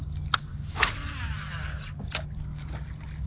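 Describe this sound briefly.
Steady high-pitched chorus of insects from the marsh grass, with a low steady hum underneath. A few sharp clicks or knocks stand out.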